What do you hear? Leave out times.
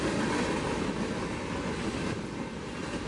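Freight cars, BNSF covered hoppers, rolling past: a steady noise of steel wheels on the rails.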